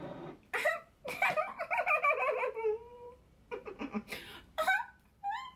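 A woman vocalizing in reaction without clear words. A short steady hum comes first, then a run of high exclamations and laugh-like sounds, and a few short rising calls near the end.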